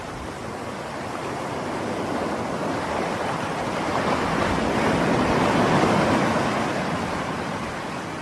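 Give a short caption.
Small sea waves breaking and washing up a sandy beach.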